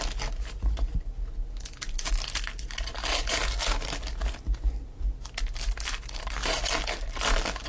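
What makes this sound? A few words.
foil wrapper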